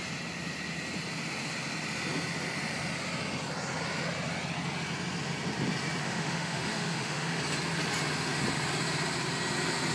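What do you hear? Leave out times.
Fendt 828 Vario tractor's six-cylinder diesel engine working under load as it pulls a five-furrow Kverneland reversible plough through the soil, growing steadily louder as the tractor comes closer.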